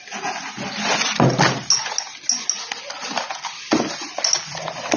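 Small plastic chemical bottles and containers being handled and set down in a cardboard box insert: irregular clicks and taps, with a few louder knocks.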